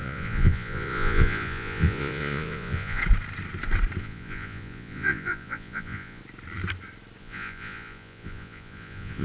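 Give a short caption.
Yamaha YZ250 two-stroke dirt bike engine.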